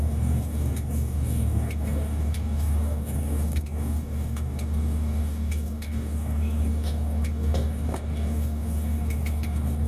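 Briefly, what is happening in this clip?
Food sizzling on a hot flat iron griddle, with scattered light clicks and scrapes, over a steady low hum.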